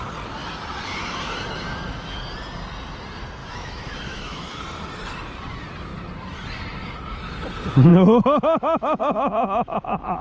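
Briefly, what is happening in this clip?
Radio-controlled cars with brushless electric motors running on a gravel track: motor whine rising and falling with the throttle over tyre and gravel noise.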